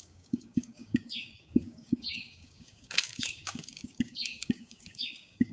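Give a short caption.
Whiteboard marker squeaking across a whiteboard as letters are written: a run of short, high squeaks, roughly one per stroke, with faint taps of the pen between them.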